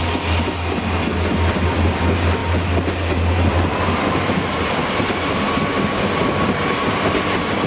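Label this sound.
train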